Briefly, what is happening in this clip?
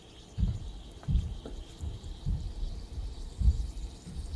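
A small piece of lithium metal reacting on water in a stainless steel pan: a faint, steady fizz as it gives off hydrogen gas, with a few small clicks, under irregular low thumps.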